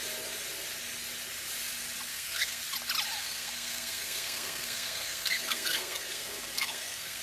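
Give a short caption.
Cordless drill running steadily as it turns a puller drawing the lower bearing carrier out of a Yamaha F300 outboard gear case, with short high metal squeaks now and then.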